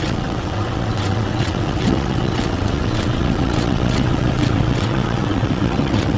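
Safari vehicle's engine idling with a steady low hum, with faint sharp clicks about three times a second over it.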